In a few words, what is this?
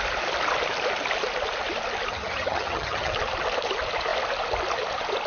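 river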